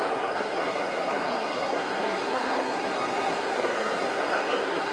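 Steady, echoing crowd din of a packed exhibition hall, with no single voice standing out, growing louder about four and a half seconds in.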